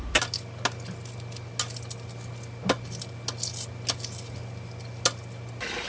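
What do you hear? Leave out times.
Water pouring and running into a sink through a metal strainer as boiled brown-rice noodles are drained and rinsed in cold water.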